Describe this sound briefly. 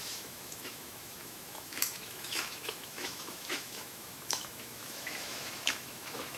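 Close-miked chewing of a Flamin' Hot Cheeto burrito: scattered soft crunches and wet mouth clicks, coming more often past the midpoint.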